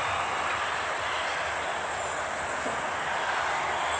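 Crickets chirring in a steady high-pitched drone over a soft, even background noise.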